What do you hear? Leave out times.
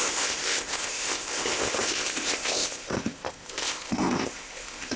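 Plastic bags and plastic wrap crinkling and rustling as items are handled and pulled about, with scattered knocks and clinks of hard objects.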